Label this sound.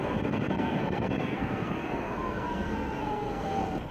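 gunfire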